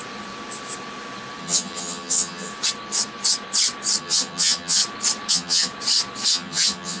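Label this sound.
pastel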